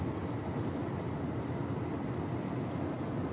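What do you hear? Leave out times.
Steady low running noise of a Volvo VNL 670 semi-truck heard inside its cab: engine and road noise while driving, with no changes in pitch or level.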